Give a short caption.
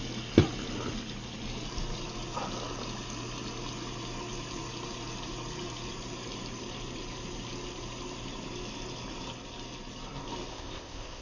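Water running steadily.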